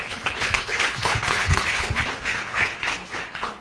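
Audience applauding: many hands clapping together, dying away near the end.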